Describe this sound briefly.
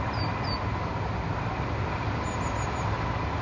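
Class 14 diesel-hydraulic shunter D9516, with its Paxman Ventura engine, idling: a steady low rumble with a thin steady tone above it. A small bird chirps briefly several times over it.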